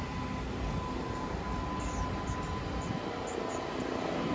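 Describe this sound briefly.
MBTA Green Line light-rail train approaching on street track and passing close, its rumble growing louder throughout.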